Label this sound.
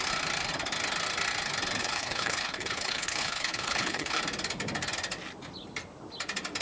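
winch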